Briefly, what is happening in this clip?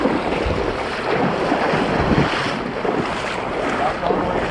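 Shallow, fast-running river water over stones, with repeated splashes of someone wading through it and wind buffeting the microphone.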